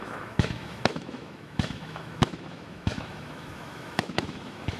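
Aerial firework shells bursting: a string of sharp bangs, about eight in five seconds, at uneven intervals.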